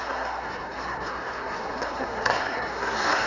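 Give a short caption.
Ice hockey skates scraping and carving across the ice close by, with scattered clacks and knocks of sticks and puck.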